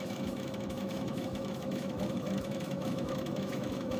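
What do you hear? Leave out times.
Homemade 180-watt dough mixer running steadily while it kneads dough in its stainless-steel bowl: an even motor hum with a steady whine on top.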